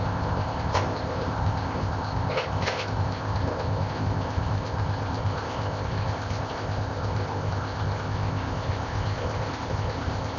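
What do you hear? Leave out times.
1992 TMC RTS transit bus engine heard from on board: a steady low throbbing idle.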